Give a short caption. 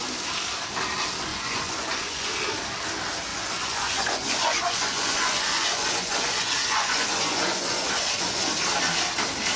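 Water jets from a fire-engine-style water-cannon attraction spraying and splashing, a steady rushing hiss throughout.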